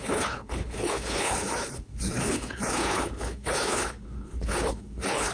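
Pet hair removal tool rubbed over sofa upholstery: a series of short, soft, scratchy strokes at an uneven pace.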